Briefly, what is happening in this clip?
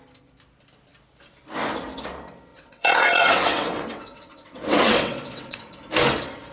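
Kitchenware clattering.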